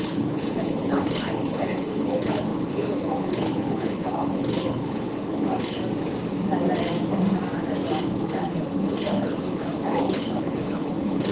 Tamworth train station. Heater#1
Vibrating heater above the door in train station waiting room.
1 February 2010, ~00:00